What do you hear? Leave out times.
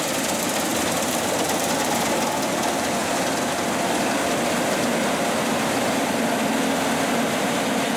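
New Holland CR8090 twin-rotor combine harvesting soybeans: its engine and machinery run loud and steady, with a faint hum over the noise.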